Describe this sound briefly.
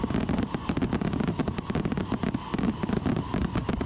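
Dense fireworks barrage: aerial shells bursting and ground fountains firing in rapid succession, a continuous crackle of bangs.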